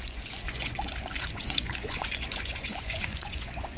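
Rainwater trickling and dripping off a roof into a full rain barrel, with many drops plopping into the water over a steady hiss of rain.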